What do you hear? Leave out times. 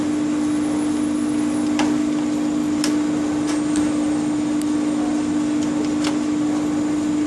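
Steady machine hum from a 75 kg industrial washing machine and its motor-drive cabinet, with a few sharp clicks scattered through.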